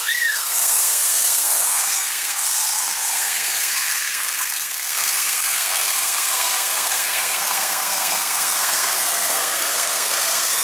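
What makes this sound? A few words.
shower water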